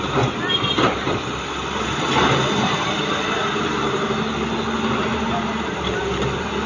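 A Cat crawler excavator's diesel engine running steadily under load as the machine works its boom and bucket, with a few sharp knocks and clanks from the bucket and arm about half a second in, again a little later, and near the end.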